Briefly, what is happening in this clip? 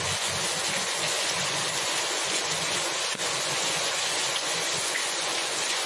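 Heavy rain pouring onto a wet paved street, a steady hiss.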